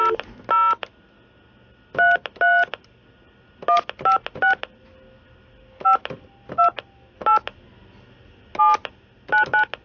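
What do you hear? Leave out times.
Touch-tone phone keypad dialing a number: a series of about a dozen short dual-tone DTMF beeps in irregular groups, over a faint steady line hum.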